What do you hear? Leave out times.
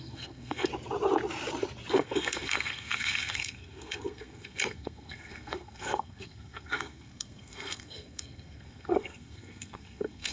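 A plastic toy excavator's bucket scraping and scooping gravelly soil and tipping it into a plastic toy dump truck's bed. Dirt and grit crunch and pour, with many sharp plastic clicks and knocks.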